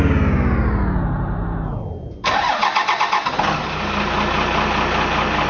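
A loud pitched sound falls steadily in pitch for the first two seconds or so. Then, about two and a half seconds in, an engine starts up suddenly and keeps running with a steady, pulsing beat.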